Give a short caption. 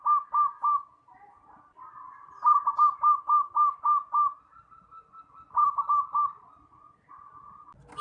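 Zebra dove (perkutut) cooing.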